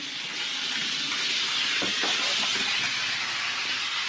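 Small electric motor of a model rail-road bus running at high speed, a steady high whirring hiss that swells and then eases a little.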